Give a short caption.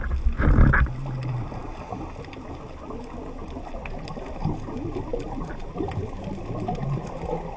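Scuba diver's regulator breathing and exhaust bubbles heard underwater through a camera housing.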